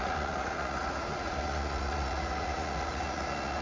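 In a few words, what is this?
litter box motor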